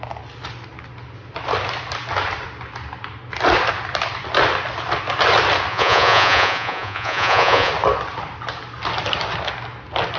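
Plastic wrapping crinkling and rustling as a rifle is pulled from it and out of a cardboard box, with a sharp knock about three and a half seconds in.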